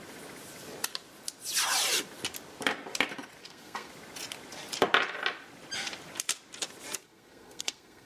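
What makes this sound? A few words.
tape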